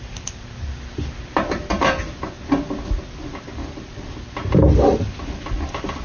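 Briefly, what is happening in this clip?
Light handling noises: scattered clicks and small knocks of small parts and a hand tool against the desk and the printer's base.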